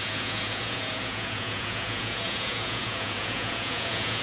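TIG welding arc burning on a steel pipe root pass: a steady hiss with a low hum underneath.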